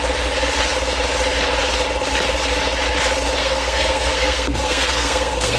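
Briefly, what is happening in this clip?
Steady electrical-sounding hum made of several fixed tones over an even hiss, with faint scattered clicks.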